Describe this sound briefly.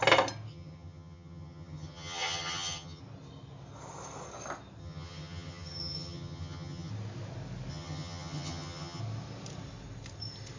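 Kitchen scissors snipping green chillies.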